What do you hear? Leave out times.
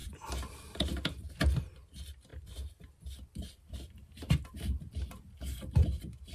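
A toilet supply line's plastic coupling nut being hand-threaded onto the fill valve shank: irregular clicks, knocks and plastic rubbing.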